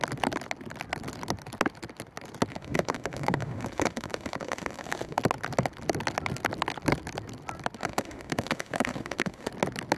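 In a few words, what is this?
clicks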